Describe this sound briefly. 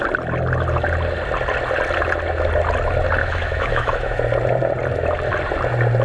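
Underwater water noise picked up by a submerged GoPro in its housing: a continuous muffled rushing and gurgling.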